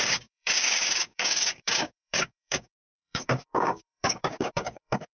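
Hand sanding a wooden chair cross brace with a sanding block: a run of rubbing strokes of sandpaper on wood, the longest about half a second in, then shorter, quicker strokes with silent gaps between them.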